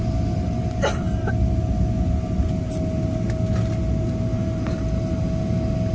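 Cabin noise of a jet airliner taxiing after landing: a steady low rumble from the engines and the rolling gear, with a steady whine over it. One short sharp sound comes about half a second in.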